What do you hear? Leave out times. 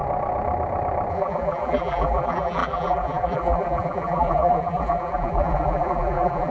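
GAZ-66 truck's engine running steadily at idle, close by.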